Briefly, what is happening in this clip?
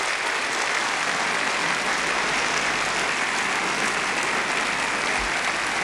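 Large audience applauding.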